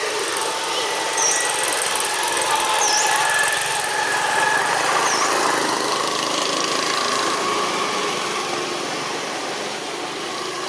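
Steady outdoor background hiss with faint drawn-out tones underneath, and three short high chirps a second or two apart in the first half.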